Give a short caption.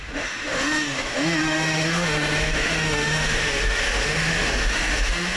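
Dirt bike engine revving up and down while ridden, its pitch rising and falling over and over with the throttle and gear changes. Wind rumbles on the microphone throughout.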